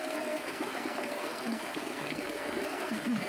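Shallow, rocky stream running and trickling steadily over stones.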